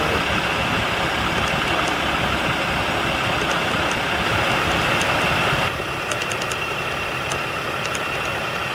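Steady idling vehicle engine noise with a faint high hum, dropping a little quieter about five and a half seconds in.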